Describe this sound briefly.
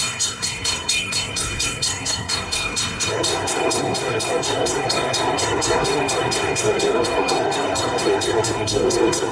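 Safetran mechanical crossing bell ringing in rapid, even strokes at an activated railroad grade crossing.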